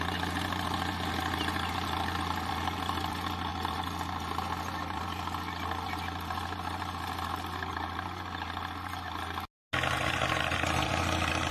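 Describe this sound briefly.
Mahindra Arjun tractor's diesel engine running steadily while pulling a cultivator through tilled soil.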